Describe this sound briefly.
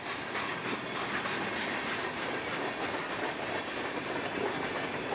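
Freight train cars, open hoppers and double-stack intermodal containers, rolling past. Steel wheels on the rails make a steady, loud rolling noise that doesn't let up.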